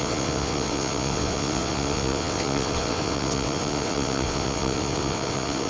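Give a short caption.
Large enamel pot of cherry syrup at a rolling boil, giving a steady, even noise.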